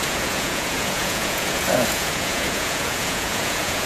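Heavy rain falling steadily, a constant even hiss of downpour.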